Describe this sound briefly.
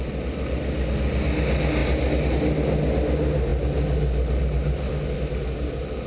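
Wind rumbling on a bicycle-mounted action camera's microphone while riding, mixed with road and traffic noise.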